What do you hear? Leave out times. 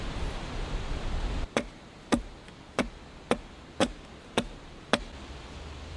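A steady rushing noise stops abruptly.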